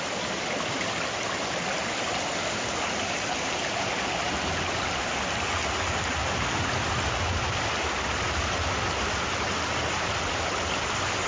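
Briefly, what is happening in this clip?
Shallow mountain stream rushing over rocks: a steady, even rush of water.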